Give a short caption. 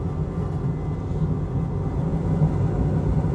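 Steady low machine hum with a faint noisy background.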